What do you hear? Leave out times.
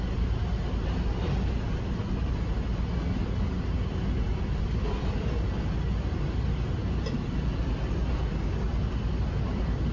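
Steady traffic rumble and street noise, with a few faint knocks now and then.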